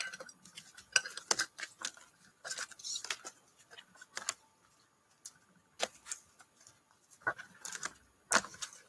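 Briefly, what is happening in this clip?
Rigid plastic trading-card holders clicking and clattering against each other and against clear acrylic display stands as they are lifted off and stacked by hand, in irregular sharp taps.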